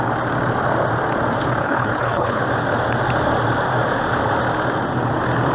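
A large engine running steadily at idle: a constant low hum under an even rushing noise.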